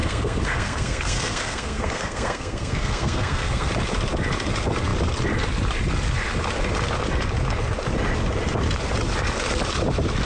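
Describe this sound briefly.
Wind buffeting the bike-mounted microphone over mountain-bike tyres rolling on dirt and dry leaves, with frequent clicks and rattles from the bike on rough ground.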